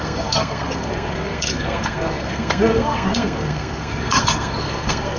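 Scattered light clicks and knocks of objects being handled, over a steady low hum, with faint voices behind. The sharpest click comes about four seconds in.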